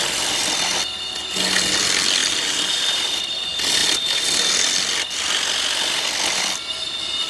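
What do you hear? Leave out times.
Walnut being turned on a wood lathe: a continuous scraping hiss of the tool cutting the spinning wood, broken by several short pauses.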